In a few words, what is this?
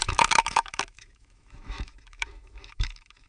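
handling noise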